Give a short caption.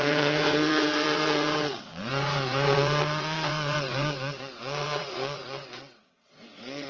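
Gas-powered string trimmer running at high revs while edging grass along a sidewalk.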